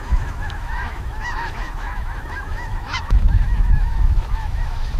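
A flock of snow geese calling, many short honks overlapping in a continuous chatter.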